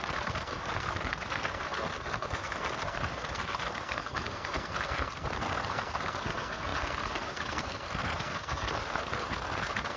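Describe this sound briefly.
Wind and wheel-on-rail noise from the open doorway of a moving passenger train at speed.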